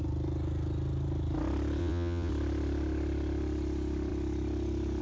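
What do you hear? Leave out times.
Small vehicle engine running steadily under way, heard from the seat right behind the driver.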